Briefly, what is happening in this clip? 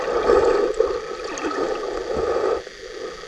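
Creek water heard underwater through a waterproof camera housing: a muffled gurgling wash with a few faint clicks.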